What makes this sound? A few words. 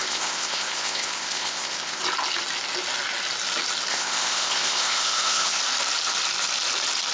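frying fish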